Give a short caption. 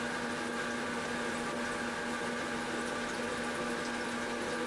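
A steady hum made of several fixed tones over an even hiss, unchanging throughout.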